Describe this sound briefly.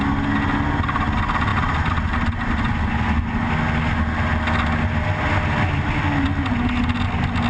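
Motorcycle engine running at road speed, its pitch rising and falling as the throttle opens and closes, under a constant rush of wind noise.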